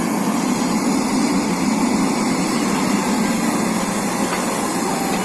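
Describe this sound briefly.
Heavy diesel machinery running steadily: a CAT excavator working over a dump truck, an even engine noise with no distinct knocks or revs.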